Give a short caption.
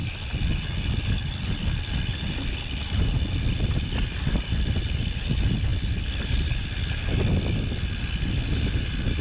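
Mountain bike riding down a rough mountain trail: a loud, continuous low rumble of wind on the microphone and tyres over rocks, with constant jolts and rattles, and a steady high-pitched hum over the top.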